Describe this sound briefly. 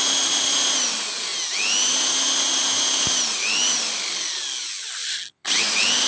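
Electric drill motor whining as a hand-held wooden block is pushed onto its spinning bit to bore a round hole.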